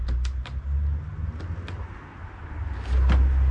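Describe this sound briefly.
Chrome window trim strip being pulled off a BMW 3-series door by hand, its clips and strip giving a quick, irregular series of clicks and creaks.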